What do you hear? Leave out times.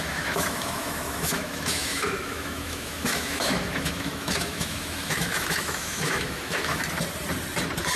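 Automatic premade-bag filling and sealing machine running.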